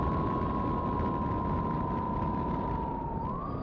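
Twin electric motors and propellers of an Eachine Airloader RC plane whining at two close pitches that beat against each other, over a steady rush of air. The whine sags slightly, then rises about three seconds in.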